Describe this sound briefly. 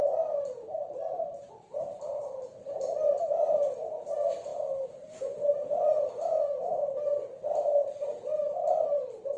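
Young hen spotted dove of the Malaysian strain cooing in low, short coos.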